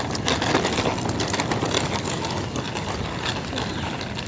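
Toddler's tricycle with small hard wheels rolling over rough, cracked asphalt: a steady rattle with many irregular clicks.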